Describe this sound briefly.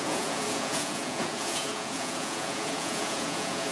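Steady rushing hum of kitchen ventilation and gas burners.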